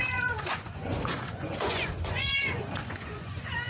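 Kitten meowing: three high cries that rise and fall, spaced about two seconds apart.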